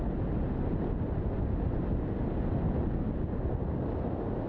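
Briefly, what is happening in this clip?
Wind roaring over the microphone of a camera on a bicycle speeding downhill. It is a loud, steady rush, heaviest in the low end, without a break.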